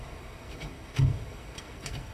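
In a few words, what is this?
gear lever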